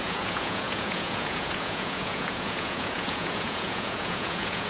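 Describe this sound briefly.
Steady rain falling, a dense, even patter with no let-up.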